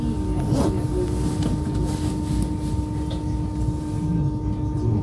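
Cabin sound of a KAMAZ-6282 electric bus standing or barely moving: a steady electrical hum with a low rumble underneath, and one brief knock about a second in.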